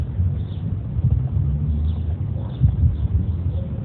Godoy Cruz, Mendoza, Argentina - Barrio y pajaritos.
Entre arboles, pajaros y animalias se funden en el fondo con el ruido de la ciudad.
7 July, 16:15